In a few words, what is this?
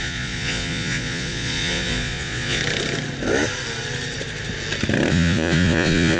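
dirt bike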